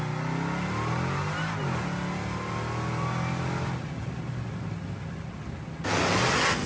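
Hellcat supercharged V8 in a Ram 1500 pickup accelerating hard under full throttle, heard from inside the cab. The engine note climbs, breaks at a gear change about two seconds in, then climbs again. About six seconds in comes a loud rushing noise lasting about a second.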